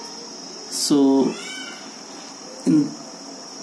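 Only speech: a man's voice saying a long, drawn-out "So…" about a second in and a short "in" near the end. Under it there is a steady, faint high-pitched whine and room hiss.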